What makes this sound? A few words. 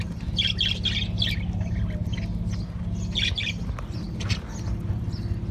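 budgerigar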